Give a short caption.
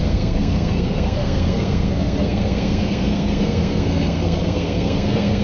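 Steady low drone of a large car ferry's engines and machinery.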